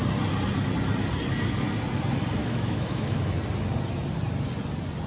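Steady rushing noise with a low rumble, even throughout and easing slightly near the end, with no distinct calls or knocks.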